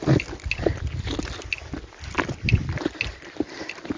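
Footsteps of people walking down a paved asphalt road, short sharp scuffs and taps about two to three a second, with faint voices.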